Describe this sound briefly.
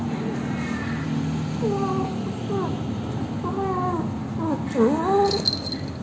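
Female cat in heat calling.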